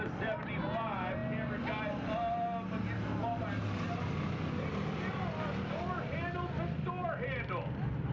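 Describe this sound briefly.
A pack of race cars running together in a steady, continuous engine drone, with a voice talking over it.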